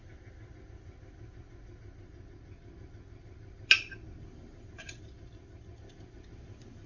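A glass bottle clinks once, sharp and brief, against a stainless-steel jigger about four seconds in as syrup is poured, with a fainter tick a second later, over a low steady hum.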